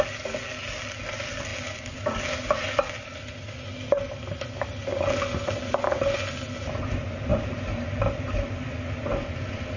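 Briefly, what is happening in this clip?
Chopped vegetables sizzling in a stainless steel saucepan and being stirred with a wooden spatula, with scrapes and knocks against the pan.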